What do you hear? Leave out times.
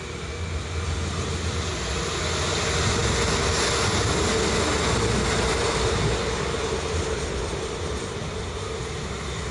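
Abellio Alstom Coradia LINT 41 diesel multiple unit rolling into the platform and braking.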